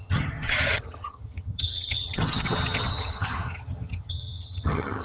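Basketball play on a hardwood gym floor: the ball bouncing with a few sharp thuds, and sneakers squeaking in high, drawn-out squeals about two and four and a half seconds in.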